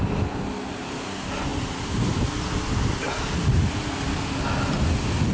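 Wind buffeting the microphone outdoors, a loud rumble that surges in gusts.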